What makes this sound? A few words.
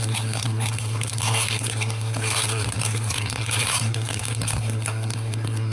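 foil wrapper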